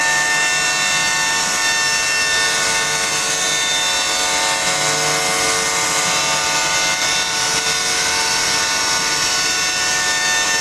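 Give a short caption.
CNC router spindle carving a wooden door panel: a steady high-pitched whine made of many fixed tones over a hiss of cutting.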